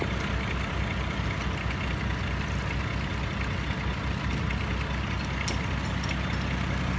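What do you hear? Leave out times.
Heavy diesel truck engine idling steadily.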